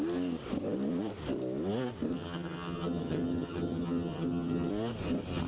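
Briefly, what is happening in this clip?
KTM 125 SX two-stroke single-cylinder dirt bike engine revving up and down constantly while being ridden off-road, its pitch rising and falling with each blip of the throttle.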